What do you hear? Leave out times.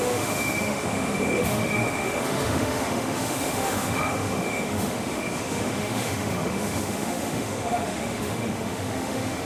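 Steady hum and whir of battery pack assembly line machinery, with a thin, steady high-pitched whine over it and a few faint clicks.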